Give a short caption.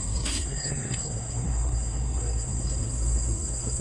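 Insect chorus in summer vegetation: a steady high-pitched trill.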